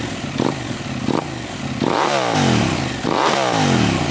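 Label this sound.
motorcycle engine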